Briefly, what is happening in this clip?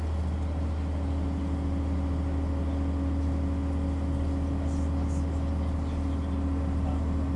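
1966 MAN railbus's diesel engine running steadily with a deep, even drone.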